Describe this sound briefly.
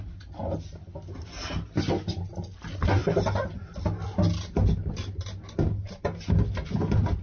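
A man grunting and breathing hard as he lifts a heavy Navien NFC boiler, its metal case knocking and scraping against the wall bracket and plywood as it is hung.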